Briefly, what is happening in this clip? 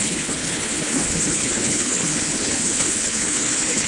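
Steady drone of a moving road vehicle heard from inside, an even hiss over a continuous low hum with no change in pace.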